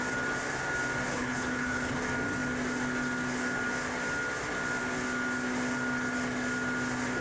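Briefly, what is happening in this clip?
Meitetsu 6800 series electric train running at a steady speed: an even hum from the motors and gears over wheel-on-rail rumble, holding one pitch throughout.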